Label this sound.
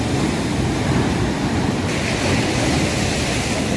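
ocean waves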